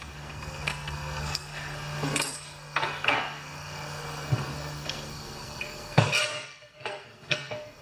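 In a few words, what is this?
hand tools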